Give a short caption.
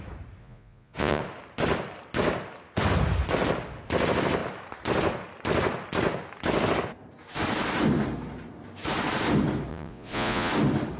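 Heavy gunfire.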